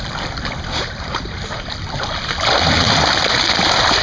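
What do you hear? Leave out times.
Water splashing and sloshing as dogs wade and swim through the shallows after a kayak, coming and going in several louder spells.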